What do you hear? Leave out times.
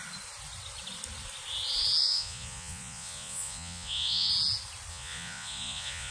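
Forest songbirds singing.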